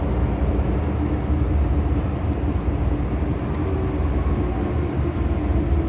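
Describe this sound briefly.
Hong Kong MTR M-Train running, heard from inside the car: a steady low rumble of wheels on track.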